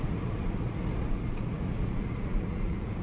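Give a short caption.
Tractor's diesel engine running steadily under load, heard from inside its cab.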